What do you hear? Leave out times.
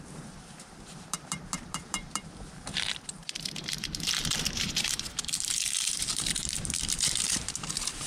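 Rustling and crinkling of things being handled close by, broken by scattered sharp clicks and knocks.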